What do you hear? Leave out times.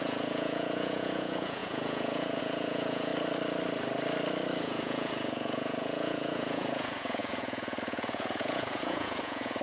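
Enduro dirt bike engine running as the bike is ridden, at a mostly steady pitch and level.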